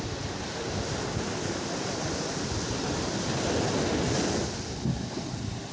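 Small waves breaking and washing up a sandy beach around a boat's hull, swelling to a louder rush about three to four seconds in, then easing.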